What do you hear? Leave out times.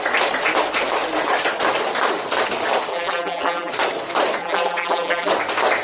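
A roomful of people clapping their hands, many claps overlapping in a steady, unbroken patter.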